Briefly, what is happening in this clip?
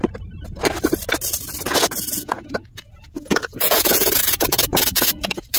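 A brush scrubbing degreaser-softened oil grime off an aluminium Mercedes M272 oil filter housing, with some scraping against the metal.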